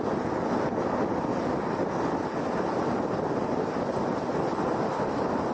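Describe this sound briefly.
A car at highway speed: steady road noise of tyres on the pavement mixed with wind noise.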